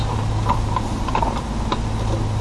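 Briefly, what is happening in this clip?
Scattered light clicks and ticks as a scooter's engine drain plug is unscrewed by a gloved hand, over a low background hum.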